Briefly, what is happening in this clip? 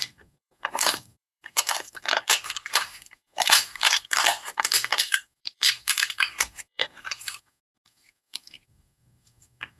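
Packaging being handled during an unboxing: rustling and crackling in irregular bursts.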